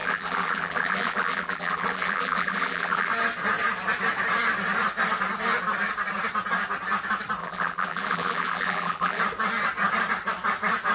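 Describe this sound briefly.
Domestic ducks quacking on and on in a rapid, steady chatter.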